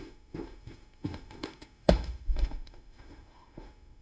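Footsteps and small knocks, with a heavier thud about two seconds in and a couple more just after.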